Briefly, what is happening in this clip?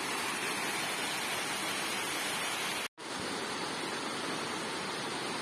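Steady rushing of a small rain-fed waterfall cascading over rock.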